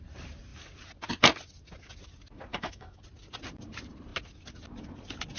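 Scissors snipping red cardstock and paper being handled, with a few sharp clicks; the loudest click comes about a second in.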